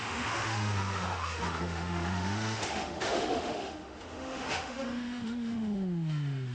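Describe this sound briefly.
Rally car engines revving hard, the pitch rising and falling with gear changes and a long fall as one car slows, over loud tyre noise and skidding.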